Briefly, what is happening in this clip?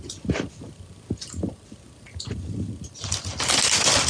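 Scattered soft clicks and rustles.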